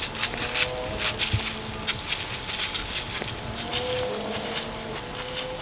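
Whitetail deer stepping through dry grass and leaf litter: a run of short, crisp crackles and rustles, thickest in the first three seconds. A faint hum comes and goes underneath.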